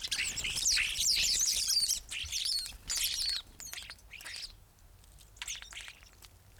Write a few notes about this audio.
starlings on bird feeders ... open lavalier mic clipped to bush ... mono recording ... bird calls from ... greenfinch ... blackbird ... collared dove ... dunnock ... some background noise ...